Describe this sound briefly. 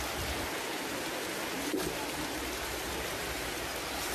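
Sapodilla branches and leaves rustling and a handheld phone bumping about as someone moves in the tree picking fruit, over a steady rushing hiss.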